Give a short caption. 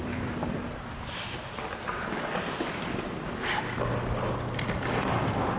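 Hockey skate blades scraping and carving on rink ice, with scattered sharp knocks of sticks and puck throughout. A low steady hum comes and goes underneath.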